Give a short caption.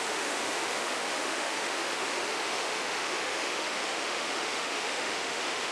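Sixteen Mile Creek in flood after heavy rain, rushing over rocks and falls as whitewater: a loud, steady rush of water.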